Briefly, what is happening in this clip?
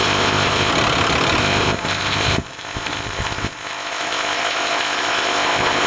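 International MaxxForce DT inline-six diesel engine idling steadily, heard with the hood open.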